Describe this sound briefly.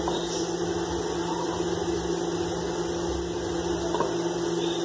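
Microwave oven running on high power with a steady hum, with a few faint knife taps on a cutting board as sausages are sliced.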